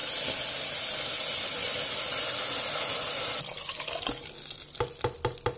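Loud sizzling hiss as thick black-eyed pea curry is poured into a hot oil tempering of red chillies and curry leaves. The hiss drops off suddenly about three seconds in, leaving the quieter sound of the curry still pouring, then a quick run of sharp knocks near the end.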